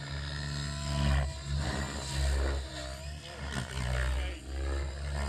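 Radio-controlled helicopter flying aerobatic manoeuvres, its rotor and drivetrain sound rising and falling in pitch as it flips and tumbles.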